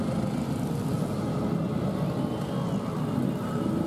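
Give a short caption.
A stream of motorcycles riding past one after another, their engines running and revving.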